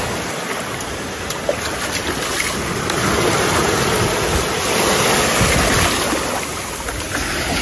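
Shallow sea surf washing around, with seawater sloshing in a plastic bucket of small fish as it is rinsed of sand and poured into a hand net; some wind on the microphone.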